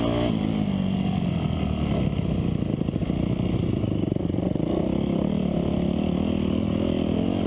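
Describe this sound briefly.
Dirt bike engine under way on an off-road trail, its pitch rising and falling again and again as the throttle is opened and closed.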